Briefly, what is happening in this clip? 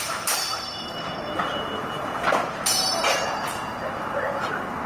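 Longsword blades clashing during sparring: a run of sharp metallic strikes at irregular intervals, several of them ringing briefly after contact.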